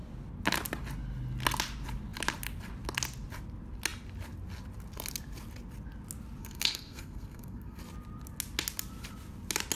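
Blue slime being squeezed and kneaded by hand, giving irregular sharp crackling pops as air bubbles in it burst.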